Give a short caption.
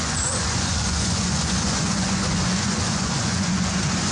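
Outdoor background noise.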